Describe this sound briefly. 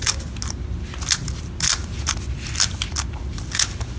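A 3x3 speedcube being turned with bare feet.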